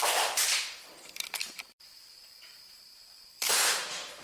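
Two shots from a PCP air rifle, about three and a half seconds apart. Each is a sharp crack that dies away over about a second, and a few quick clicks follow the first.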